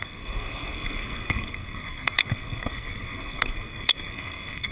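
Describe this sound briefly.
Skis running and turning on groomed snow and fresh powder.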